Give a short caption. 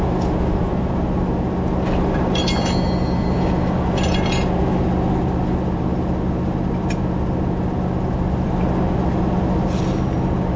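An engine running steadily.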